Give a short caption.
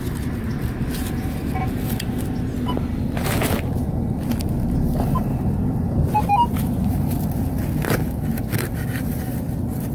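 Muffled rustling and scraping of close handling noise while digging into turf for a metal detector target, broken by a few sharp knocks and some faint short beeps.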